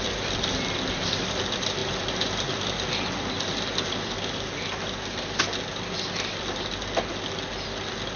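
Hailstones pattering steadily as a dense rattle of small ticks, with two sharper single hits standing out about five and a half and seven seconds in.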